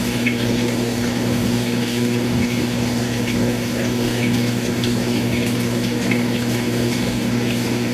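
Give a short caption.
Aquarium pump humming steadily, with water trickling and bubbling in fine crackles over it.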